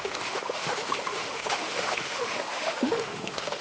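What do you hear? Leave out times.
River water lapping and trickling close by: a steady wash of small ripples with many little splashes and clicks scattered through it.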